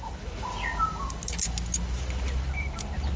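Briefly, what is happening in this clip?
Scattered sharp metal clicks and clinks from hands working a battery terminal clamp and tool, with birds chirping in the background.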